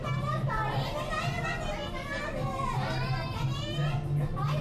tokyo, akihabara, maid cafe
another recording in the same place - kindergarten brthday continuing - attention to the girls high pitched voices
international city scapes - social ambiences
27 July 2010, 15:06